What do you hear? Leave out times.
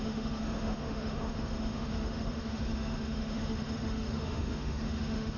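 Brushless motors and propellers of a Team Black Sheep Discovery quadcopter in flight, heard through its onboard GoPro: a steady pitched hum with a high whine above it.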